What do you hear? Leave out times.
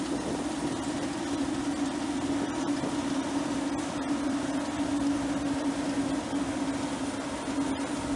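CLAAS Lexion 530 combine harvester cutting and threshing barley, its engine and threshing machinery running with a steady drone.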